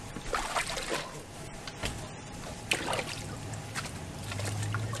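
Water splashing and trickling in a tub of water as bass are handled in it for weighing. A steady low hum comes in near the end.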